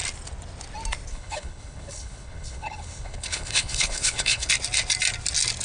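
A perforated metal sand scoop digging into beach sand, then being shaken so the sand sifts out through its holes, giving a dense crackling rattle from about three and a half seconds in. A few short faint chirps come earlier.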